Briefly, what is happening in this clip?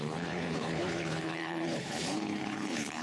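Motocross bike engines revving hard and dropping back as the riders accelerate, shift and take jumps, the pitch rising and falling over and over.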